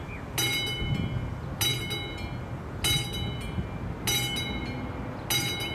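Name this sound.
level crossing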